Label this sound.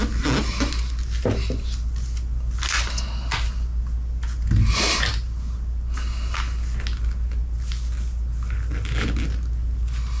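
paper and plastic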